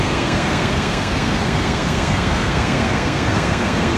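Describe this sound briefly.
Barron Falls in full flood: a steady, loud roaring of floodwater plunging into the gorge, unbroken throughout.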